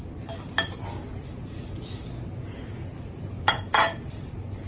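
Metal knife and fork clinking against a glass dish while cutting and eating pineapple upside-down cake: three short sharp clinks, one about a second in and two close together near the end.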